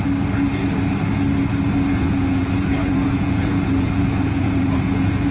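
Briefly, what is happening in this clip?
Steady drone inside the cabin of a Boeing 777-200 taxiing, its engines at low thrust, with a constant hum over the even rush of air and rolling noise.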